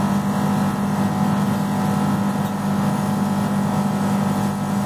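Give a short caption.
Laser cutter running as it cuts acrylic sheet.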